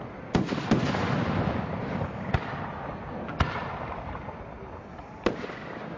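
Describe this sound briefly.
Aerial fireworks display: shells launching and bursting overhead in a steady run of sharp bangs, some in quick clusters, over a continuous crackling hiss from the bursts and their tails.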